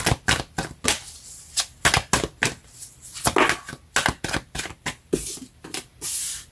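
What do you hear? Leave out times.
A tarot deck being shuffled by hand: a run of quick, irregular snaps and taps of cards slapping together.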